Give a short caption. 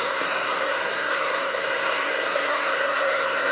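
Right angle grinder running at full speed with a Norton Bear-Tex high strength non-woven disc pressed onto carbon steel, scrubbing off heavy rust and hard scale.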